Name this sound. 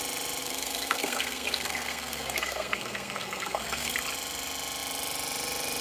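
water splashing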